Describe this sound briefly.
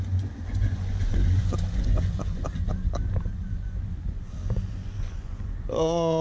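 A 1979 Chrysler Cordoba's 360 V8 doing a burnout.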